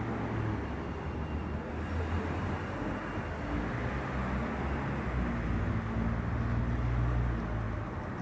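City street traffic noise: a steady low rumble of vehicle engines under a general hiss, growing a little louder about five and a half to seven and a half seconds in.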